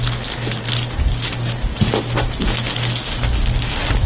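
Hands scrunching a damp cotton hoodie on a plastic drop cloth: scattered soft crinkling and rustling of the plastic sheet and fabric, with a sharper crackle about halfway through, over a low steady hum.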